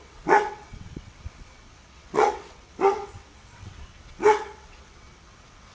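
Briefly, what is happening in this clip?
An animal calling outdoors: short loud calls, first in two pairs.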